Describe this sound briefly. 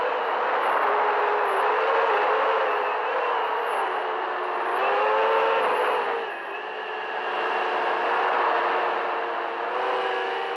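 FPV racing quadcopter's brushless motors and propellers whining, heard from the camera on board, the pitch rising and falling with the throttle.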